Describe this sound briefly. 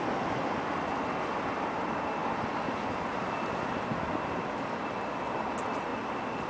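Steady running noise heard from inside a moving vehicle, with a faint steady whine over it.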